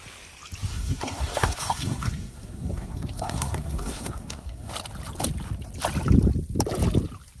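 Wind buffeting the microphone in low, gusty rumbles, with scattered knocks and rustles.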